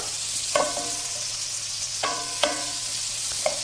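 Diced onions sizzling gently in bacon grease in a cast-iron skillet, stirred with a wooden spoon that knocks against the pan about four times, each knock ringing briefly.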